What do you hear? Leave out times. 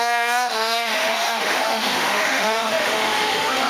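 Watercross snowmobile engines racing across open water, their high engine notes rising and falling as the riders work the throttle.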